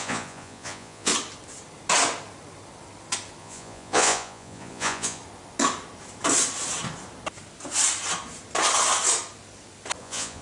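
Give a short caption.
Dabs of plasterboard adhesive being slapped onto a block wall with a trowel.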